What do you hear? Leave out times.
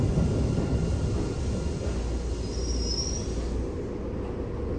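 MBTA Blue Line subway train pulling into an underground station: a loud rumble of steel wheels on rail with steady high squealing tones. It grows quieter as the train slows to a stop.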